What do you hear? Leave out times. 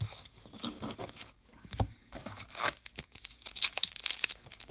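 A baseball card pack's paper wrapper being torn open by hand along its crimped top and crinkling.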